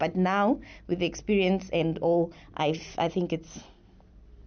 Radio Wezhira, Masvingo, Zimbabwe - Radio Wezhira sistaz...
Here, they talk about their experiences as women journalists in and for their local community and how they generally see the situation of women in their society…
The entire recordings are archived at:
October 2012